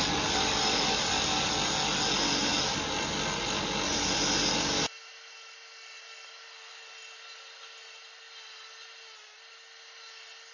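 Bench grinder running as metal brake pad shims are pressed against it to clean them, a loud steady grinding. It cuts off abruptly about five seconds in, leaving only a faint steady hum.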